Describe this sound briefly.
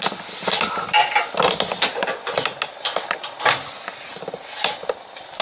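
Metal woodworking clamps handled by hand: an irregular run of clicks, knocks and short scrapes as the clamp jaws slide on their bars and the handles are turned.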